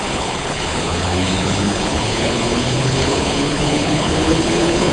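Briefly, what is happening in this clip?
London Underground train pulling out of a station platform.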